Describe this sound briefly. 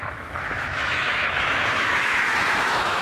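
A vehicle passing on a wet, slushy road.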